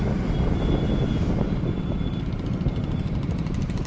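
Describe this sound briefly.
Wind rushing over the microphone while riding in the open along a road, with vehicle engine and road noise underneath.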